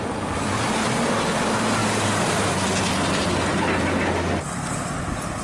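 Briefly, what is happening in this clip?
Traffic noise with a Hino 500 FM320TI diesel tractor truck and lowboy trailer driving past.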